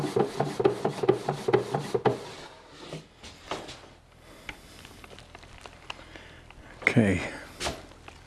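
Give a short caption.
A wooden drawer pushed and pulled in its cabinet opening.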